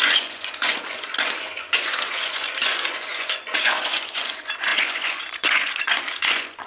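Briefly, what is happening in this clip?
Water snail curry boiling in a kadai: a steady bubbling hiss.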